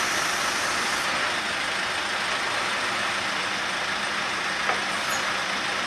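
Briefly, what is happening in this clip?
Steady running of a heavy diesel truck engine with a low hum, and a few faint metallic clicks.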